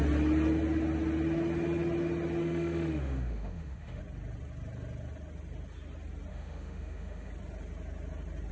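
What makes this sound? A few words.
vehicle motor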